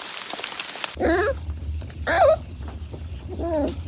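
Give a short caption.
Steady sizzling hiss with scattered knocks of a wooden spatula as beef pilaf is scraped from a hot iron pan into a clay pot. After a short quiet gap, a low steady rumble starts and a puppy gives four short whimpers that rise and fall in pitch.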